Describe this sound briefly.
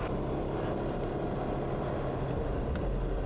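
Honda Lead 125 scooter's single-cylinder four-stroke engine running steadily while riding along at an even speed.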